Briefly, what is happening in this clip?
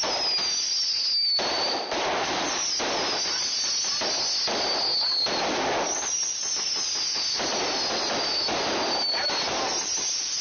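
Fireworks going off in a continuous loud barrage of rapid bangs and crackling.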